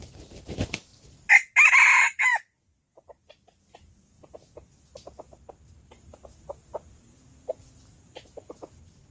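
A rooster flaps its wings, then gives one loud, short crow of about a second. It is followed by a long run of soft, short clucks.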